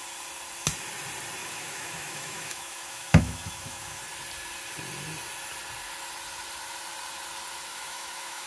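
Steady whirr of 3D printer fans running, with a light click about half a second in and a sharp knock about three seconds in.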